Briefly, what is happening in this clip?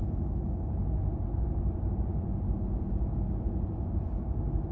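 Steady road and engine noise of a car cruising at highway speed, heard from inside the cabin: a low, even drone of tyres and engine with a faint steady hum in it.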